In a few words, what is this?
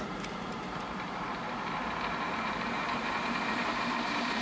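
lathe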